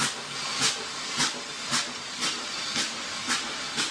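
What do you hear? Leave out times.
USATC S160 steam locomotive pulling away from the platform.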